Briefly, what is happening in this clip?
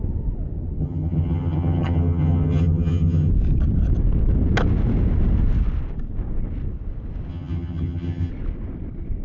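Wind rushing over an action camera's microphone in paraglider flight, a loud low rumble that swells and eases in gusts.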